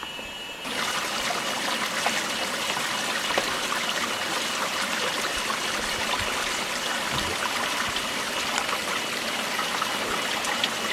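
Steady rush of running water, cutting in suddenly about a second in.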